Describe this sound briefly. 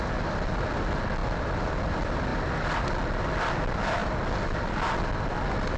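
Steady road and engine noise of a car driving along, heard from inside the cabin.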